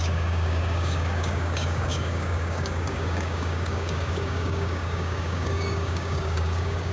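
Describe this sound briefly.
Komatsu D31P bulldozer's diesel engine running steadily, with scattered clanks.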